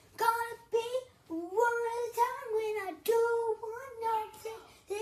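A child singing unaccompanied: short sung phrases on a high, fairly steady pitch, with brief gaps between them.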